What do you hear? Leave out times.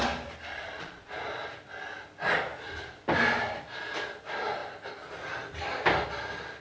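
A man breathing hard and gasping while doing hanging knee raises on a pull-up bar.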